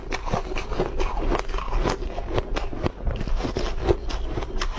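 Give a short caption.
Close-up crunching and crackling of refrozen shaved ice being bitten and chewed, a rapid, continuous stream of crisp cracks, over a faint steady hum.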